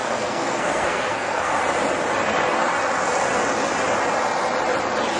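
Hand-held propane torch burning with a steady hiss as its flame is swept over wet epoxy resin to pop the surface bubbles.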